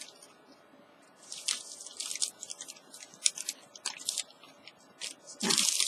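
Plastic wrapping crinkling and rustling under handling hands, in short irregular bursts, with the loudest rustle about five and a half seconds in.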